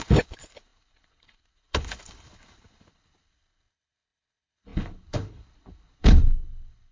Multiple sounds combined to created the actions of a car being stolen off the street. Car window broken, door opened and closed, attempt to start engine, engine starting and doing a burnout as it speeds away.
car-jacking, engine-start, theft, tires-squeal